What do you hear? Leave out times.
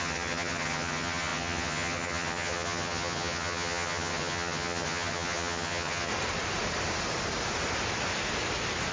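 Tortum Waterfall pouring into its plunge pool: a steady, dense rush of falling water with gentle slow swells.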